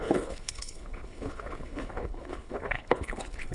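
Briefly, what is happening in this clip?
Close-miked biting and chewing of pan-fried kimchi crystal dumplings dipped in chili sauce: wet, sticky mouth sounds with many small clicks.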